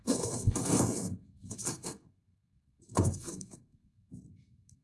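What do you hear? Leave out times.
Hands handling a split keyboard PCB fitted with low-profile Choc switches: scattered clicks, knocks and rustling with quiet gaps between.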